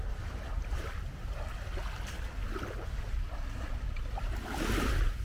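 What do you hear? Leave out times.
Wind buffeting the microphone in a steady low rumble, with waves washing onto the beach.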